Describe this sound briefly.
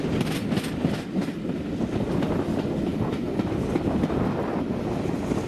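Steam-hauled passenger train heard from a carriage window: a steady rumble of the coaches' wheels on the track.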